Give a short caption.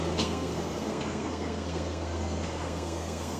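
Double-decker passenger coaches rolling slowly past, their wheels clicking over rail joints in pairs, over a steady low drone that slowly fades.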